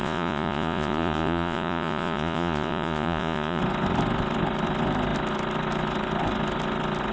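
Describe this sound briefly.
Recording presented as a radio-telescope capture of a strange signal.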